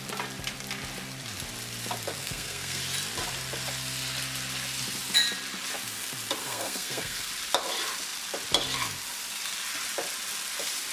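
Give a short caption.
Noodles and vegetables sizzling in a hot wok as they are stir-fried with a wooden spatula, which knocks and scrapes against the pan at irregular moments.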